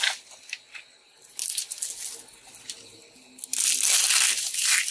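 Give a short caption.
Dried, starch-dusted soap curls and chips crushed and crumbled by hand: dry crackling crunches that come in several loud bursts, with quieter rustling and crumbling between them.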